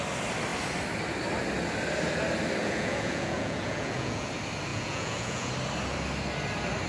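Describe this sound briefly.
Steady city street traffic noise, with buses and cars going by.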